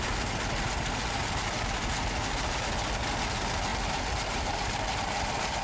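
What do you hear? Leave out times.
Aultman-Taylor gas tractor engine running steadily.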